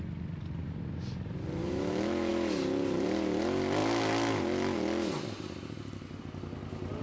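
Rock bouncer buggy's engine rumbling, then revved hard for about three and a half seconds with its pitch wavering up and down, typical of an engine under heavy load on a steep hill climb, before dropping back to a lower rumble.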